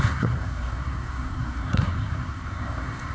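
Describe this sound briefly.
A football being struck by foot and head: a string of sharp thuds at uneven gaps, about six in all.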